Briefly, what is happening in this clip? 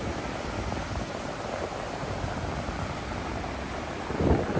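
Ocean surf breaking and washing up the beach in a steady roar.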